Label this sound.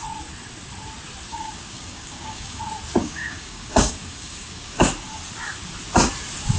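tree chopping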